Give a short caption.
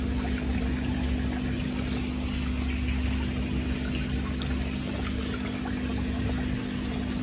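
Water trickling and pouring steadily into a koi tank, with a steady low hum underneath.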